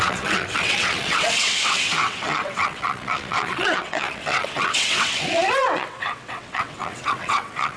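Caucasian shepherd dog panting hard, about three breaths a second, with a short whine that rises and falls about five and a half seconds in.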